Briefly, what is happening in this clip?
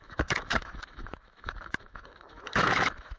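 Knocks and rattles of a camera strapped to a running, playing German Shepherd's harness, with brush and fur scraping across the housing.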